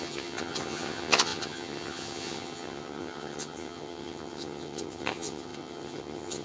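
Small handling sounds as fingers work a small cap off a black tube: a few light, sharp clicks, the loudest a quick double click about a second in, over a steady low hum.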